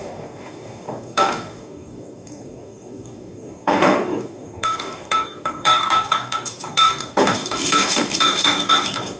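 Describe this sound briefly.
A plastic syringe knocking, clicking and scraping against the inside of a glass beaker as it is worked in a thick, viscous liquid, with the glass ringing briefly.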